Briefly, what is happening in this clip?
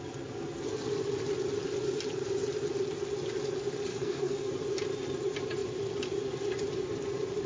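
Cubes of rice-flour cake (bột chiên) and egg frying in a wide wok of bubbling oil: a steady sizzle over a constant low rumble, with a metal spatula tapping the pan a few times.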